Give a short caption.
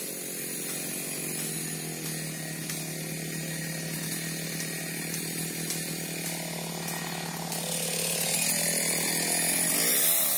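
Petrol chainsaw running loudly.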